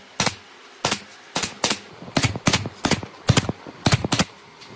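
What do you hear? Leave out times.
Pneumatic brad nailer firing into pine slats.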